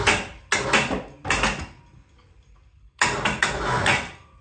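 A hoist lifting a heavy steel-cored transformer off the floor, with four short bursts of mechanical noise. The last and longest comes about three seconds in.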